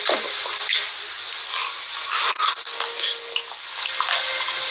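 Close-up biting and chewing of a Gugu Cone's wafer cone, a scatter of short crunchy crackles.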